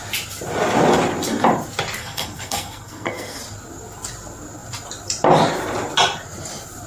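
Eating at a table: soft clicks and rustles of hands working rice on ceramic plates, with a sharp plate knock just before five and a half seconds in as the serving plate is picked up, and a smaller knock after it.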